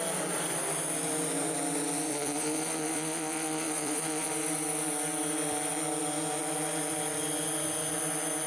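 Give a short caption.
DJI S1000+ octocopter's eight motors and propellers humming steadily as it flies, several held tones whose pitch shifts a little as it manoeuvres.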